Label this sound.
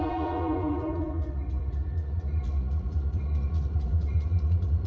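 train horn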